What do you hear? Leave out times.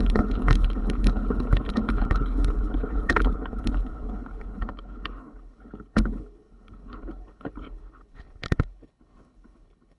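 Mountain bike rolling fast down a rough dirt trail, heard from a camera mounted on the bike: wind rush, tyre rumble and rattling knocks over bumps.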